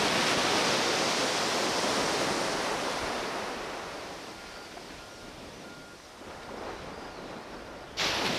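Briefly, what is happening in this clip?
Surf washing onto a beach, a steady rushing noise that swells and fades as the waves come in. Its level jumps abruptly a few times.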